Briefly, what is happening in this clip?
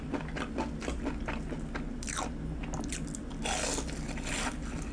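A person biting and chewing panko-breaded fried jumbo shrimp: the crisp coating crunches in many irregular crackles.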